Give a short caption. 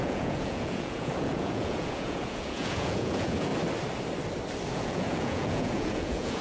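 Waves washing in.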